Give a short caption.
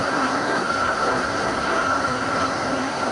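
Vitamix Ascent A3500 blender running loudly with a steady motor whine as it purees a thick green smoothie of spinach, fruit and water.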